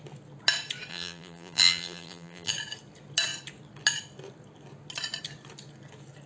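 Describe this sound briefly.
Metal spoon clinking and scraping against a ceramic bowl of noodle soup.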